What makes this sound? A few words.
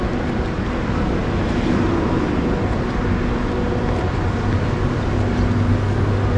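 traffic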